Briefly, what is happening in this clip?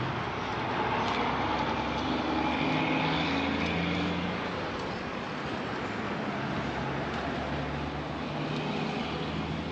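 A motor vehicle engine runs steadily with traffic noise, its drone shifting slightly in pitch.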